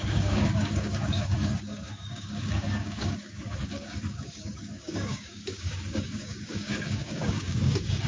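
Smoked chicken, onions and green chillies sizzling in a hot wok over a gas burner, a steady hiss with a low rumble underneath.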